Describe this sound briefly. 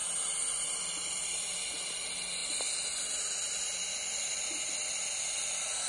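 Steady static hiss from the speaker of a modified Icom IC-2N VHF transceiver, the noise of its FM receiver with the squelch open.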